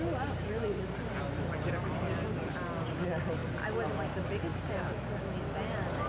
Jackson Family Home, Michael Jackson Fan Interview, 7-26-09, Encino, CA